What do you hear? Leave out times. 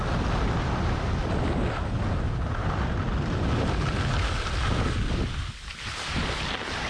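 Wind buffeting the action camera's microphone at skiing speed, over the hiss of skis sliding on packed snow.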